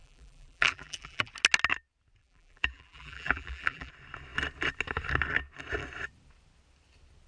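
Footsteps scuffing and trekking poles clicking on a rocky dirt trail, heard close up through an action camera, with a brief dropout about one and a half seconds in.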